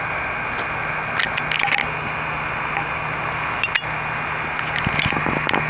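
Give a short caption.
Camcorder zoom motor humming low and steady over the recording's hiss while the lens zooms out, with scattered sharp clicks in small clusters.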